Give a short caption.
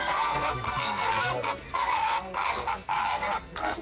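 A flock of greater flamingos honking, many short calls overlapping without a break.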